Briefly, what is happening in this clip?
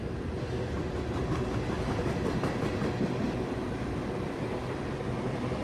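Freight train cars (boxcars, tank cars and covered hoppers) rolling past on steel rails: a continuous rumble and rattle of wheels and cars, with clickety-clack over the rail joints.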